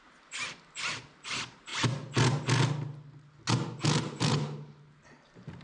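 Cordless drill driving screws into wooden boards, in a series of short bursts that grow longer, with a brief pause about halfway through.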